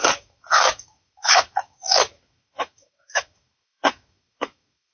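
Close-up crunching and chewing of raw spring onion. A few loud crisp crunches come in the first two seconds, then softer chewing crunches about every half second that grow fainter.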